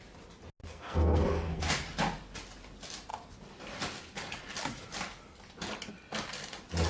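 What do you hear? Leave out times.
A kitten's paws on plastic water bottles and their shrink-wrap: irregular crinkles, taps and clicks.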